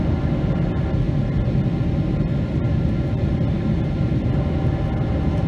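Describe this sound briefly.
Steady cabin drone of a Boeing 777-300ER in flight, heard from a window seat beside its GE90-115B engine: an even low rumble with faint steady whine tones above it.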